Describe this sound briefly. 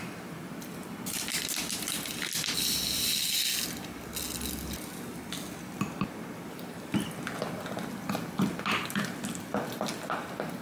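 Plastic cling film and plastic meat trays crinkling and tearing in irregular bursts as they are unwrapped.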